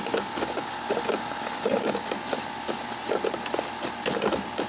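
Scattered soft clicks and rubbing as hands work plastic fuel hoses onto the carburetor fittings of a Poulan Pro 25cc pole saw, over a faint steady hum.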